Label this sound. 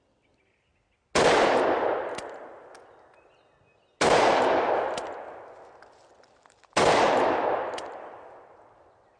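revolver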